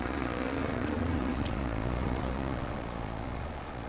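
A helicopter overhead, its rotor making a steady low drone with fast, even beating, a little quieter near the end.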